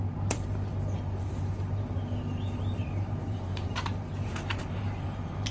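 Small handling sounds from PTFE plumber's tape being wrapped and handled: a sharp click about half a second in, a few softer clicks later and a short rustle near the end. A bird chirps a quick run of falling calls in the middle, over a steady low hum.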